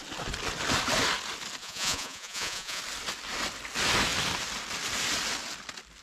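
Crinkling of a plastic bag and rustling of a mesh keep net as a caught fish is handled. The rustling comes in two long swells, with a low thump near the end.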